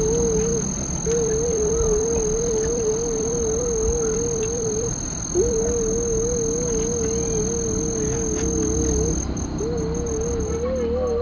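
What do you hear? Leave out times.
Insects trilling in the vegetation.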